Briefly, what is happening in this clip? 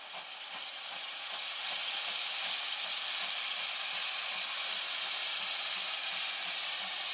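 GWR Manor-class 4-6-0 steam locomotive starting its train.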